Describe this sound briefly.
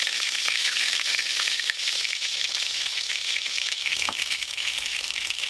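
Hilsa fish steaks frying in hot oil in a metal wok, a steady sizzle, with light clicks and scrapes of a metal spatula against the pan as the fried pieces are lifted out.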